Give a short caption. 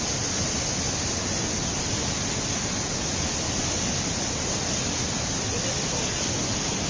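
Stream rapids below Kumu Falls, whitewater rushing over and around boulders in a steady, unbroken rush.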